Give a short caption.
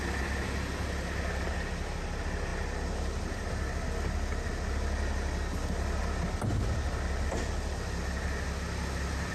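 The 3.0 L V6 turbo diesel of a Mercedes-Benz Sprinter idling steadily.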